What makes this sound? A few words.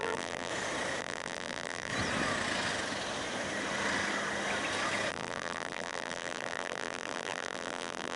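vehicle horn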